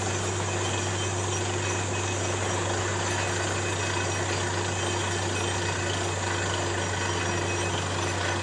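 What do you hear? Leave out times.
Truck-mounted borewell drilling rig running under load: a heavy, steady engine drone over a rushing noise of compressed air blowing mud and cuttings out of the hole.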